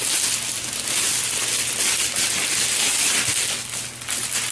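Thin clear plastic bag crinkling and rustling as hands pull it off a large plush toy, a run of quick crackles that dies down near the end.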